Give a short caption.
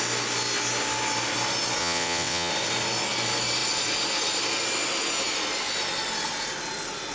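Bosch portable table saw running, its blade cutting a first kerf through a crosscut sled's base and MDF fence as the sled is pushed through.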